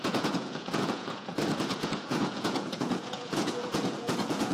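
Aerial fireworks shells bursting in a rapid barrage, many sharp bangs and crackles overlapping with no break between them.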